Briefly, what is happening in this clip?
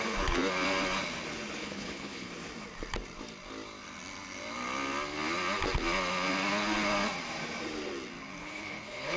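Honda CRF250R's single-cylinder four-stroke engine revving up and falling off again and again as the dirt bike is ridden hard around a motocross track, heard from an on-board camera. Several sharp knocks stand out along the way.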